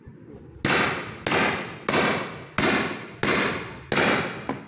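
A hammer striking a metal hole punch through curtain fabric into a wooden block, punching holes for curtain eyelet rings. Six sharp, ringing metallic blows come about two-thirds of a second apart, followed by two lighter taps near the end.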